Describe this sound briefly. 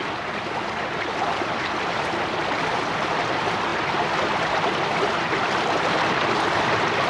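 Steady rushing of a snowmelt stream.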